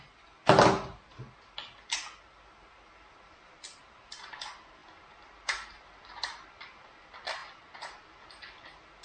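Handheld camcorder being handled as something is pushed into it: a louder knock about half a second in, then scattered light plastic clicks and taps from its catches and buttons, with a sharp click near the end.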